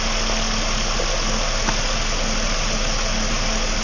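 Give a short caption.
Kia Rio engine idling steadily, warming up with the radiator cap off to bleed air pockets out of the cooling system after a coolant change.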